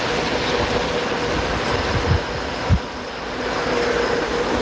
Sound effects > Vehicles
tram passing by medium speed
Tram passing by in a busy urban environment at a steady medium speed. Recorded from an elevated position near the tram tracks, using the default device microphone of a Samsung Galaxy S20+. TRAM: ForCity Smart Artic X34
tram, transport, urban